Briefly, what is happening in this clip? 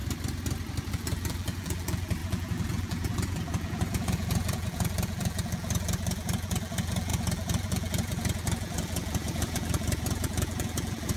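The Westcoaster truck's small Onan commercial engine running steadily at idle, a fast, even putter.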